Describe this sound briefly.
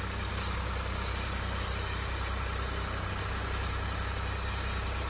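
1970 Ford 3000's 2.9-litre three-cylinder diesel engine running steadily, a low drone at an even speed.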